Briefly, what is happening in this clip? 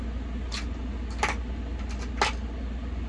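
Plastic lipstick tubes and makeup cases clicking and clacking as they are picked through.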